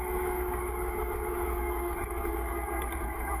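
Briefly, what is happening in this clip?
Engine of a small trail vehicle running along pavement.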